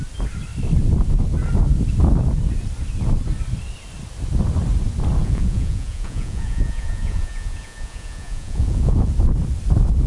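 Wind buffeting the microphone in gusts, with a few faint short calls in the background and a thin steady tone for about a second and a half near the end.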